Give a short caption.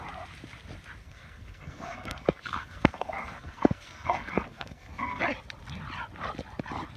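Two dogs vocalising as they play-wrestle.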